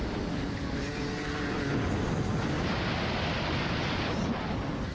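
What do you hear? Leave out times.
Rotax Max Senior 125 two-stroke kart engine, fitted with a restrictor, running hard at racing speed with heavy wind rush on the onboard microphone.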